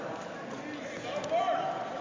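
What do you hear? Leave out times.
People shouting in a gymnasium.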